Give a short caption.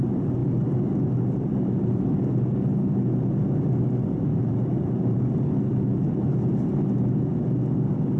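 Fokker 70's rear-mounted Rolls-Royce Tay turbofan in flight, heard from inside the cabin as a loud, steady, unchanging drone: a deep hum with a faint thin whine above it.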